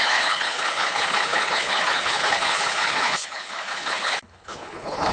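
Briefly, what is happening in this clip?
A truck engine running.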